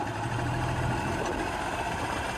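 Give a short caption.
Cummins 14-litre eight-cylinder diesel engine of a 1981 GMC Brigadier grain truck running, its low note swelling and easing in places, with a few brief sharp sounds along the way.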